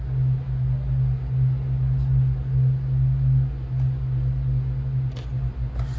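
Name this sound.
paper trimmer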